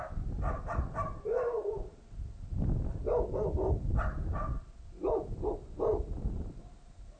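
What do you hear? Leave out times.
A dog barking in two runs of short barks.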